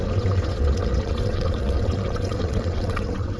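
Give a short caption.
Chicken broth with yogurt bubbling steadily in an open aluminium pressure cooker over a gas flame, with a steady low rumble underneath.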